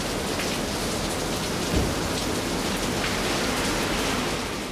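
Steady rain falling, with scattered louder drops; it falls away a little past four and a half seconds in.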